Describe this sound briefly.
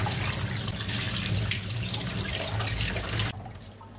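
Tap water running and splashing onto a gutted sea bass and a perforated stainless steel tray as the blood is rinsed out of the belly cavity.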